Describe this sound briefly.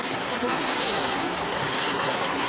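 DAF truck's diesel engine running steadily as it slowly reverses a long semi-trailer, with a few short hisses of air now and then.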